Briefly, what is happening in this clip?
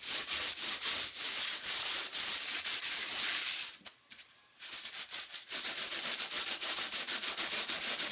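Hand rasp scraping Styrofoam in rapid, continuous strokes, a harsh scratching hiss.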